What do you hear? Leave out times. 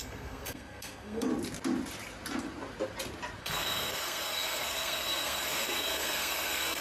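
Eggs cracked one after another against the rim of a square metal tin, a series of sharp taps.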